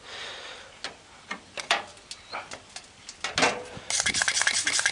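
Hand-held trigger spray bottle spraying degreaser onto a rangehood fan motor: a short hiss, a few separate clicks, then from about four seconds in a fast, louder run of squirts and trigger clicks.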